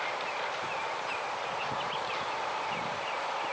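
Open-air ambience: a steady hiss with many faint short chirps and a few soft low thuds.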